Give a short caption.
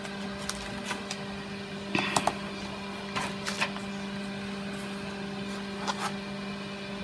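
Steady low electrical hum.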